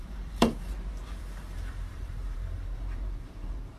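A single sharp knock of wood on a wooden workbench about half a second in, followed by low rumbling handling noise.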